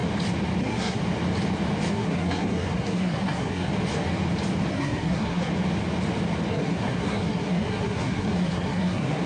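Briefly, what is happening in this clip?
Cummins ISL9 inline-six diesel of a 2011 NABI 40-SFW transit bus, heard from on board as a steady drone with its engine cooling fans running.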